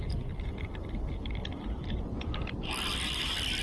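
Spinning fishing reel handled and cranked: scattered light clicks, then, about three seconds in, a loud whirr of about a second as the reel is wound in.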